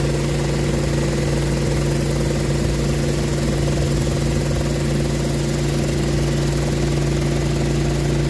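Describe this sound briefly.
Pressure washer engine running steadily, with the hiss of a rotary surface cleaner spraying water onto a rubber wet-pour surface.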